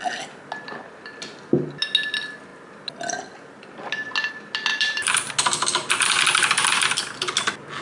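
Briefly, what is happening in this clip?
A fork clinking and scraping in an aluminium foil dessert tray, in scattered light taps.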